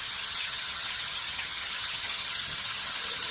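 Chicken thighs searing in hot oil in a deep pan, a steady high sizzle as the second side browns.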